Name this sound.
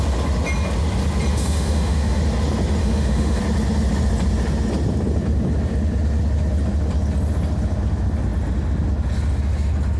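freight train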